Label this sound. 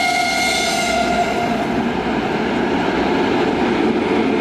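train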